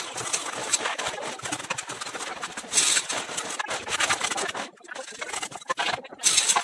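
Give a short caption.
Fast-forwarded worksite noise of hand work on cement cabinets: a jumble of rapid scraping, tapping and clatter, with a few brief hissing scrapes later on.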